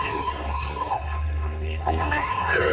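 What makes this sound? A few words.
voice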